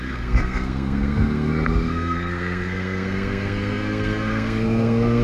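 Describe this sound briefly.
Sport motorcycle engine heard from the rider's seat on the move.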